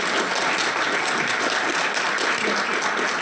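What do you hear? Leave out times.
Audience applauding, many people clapping steadily.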